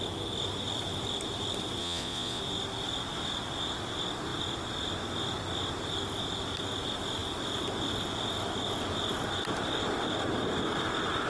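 Crickets chirping in a steady, rapidly pulsing high trill. There are two sharp clicks, about 6.5 and 9.5 seconds in. Near the end a rushing vehicle noise starts to rise.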